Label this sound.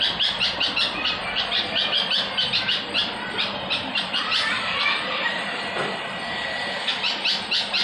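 bird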